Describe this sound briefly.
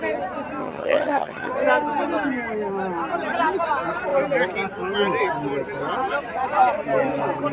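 Crowd of onlookers at a buffalo fight: many voices talking and calling over one another in a dense, continuous babble.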